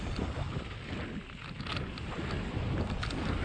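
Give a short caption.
Wind buffeting the microphone of a camera on a mountain bike descending a dirt trail, over the rumble of knobby tyres on dirt and frequent rattles and clicks from the bike jolting over bumps.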